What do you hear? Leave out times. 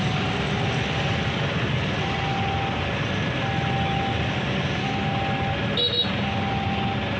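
Steady low rumble of rail and road traffic around a railway station.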